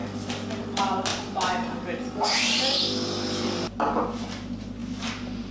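Espresso machine steam wand hissing for about a second and a half while milk is steamed for a flat white, then shutting off with a clunk. Metal milk jug and cups clink around it.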